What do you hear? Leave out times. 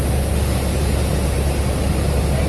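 Standing stainless-steel passenger train with a steady low hum, and a long hiss of compressed air being let out of the brake system.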